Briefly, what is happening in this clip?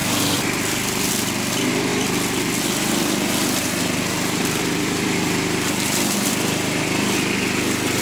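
A Briggs & Stratton 675 series 190cc single-cylinder engine on a walk-behind string trimmer, running loud and steady while its line cuts through tall grass and weeds.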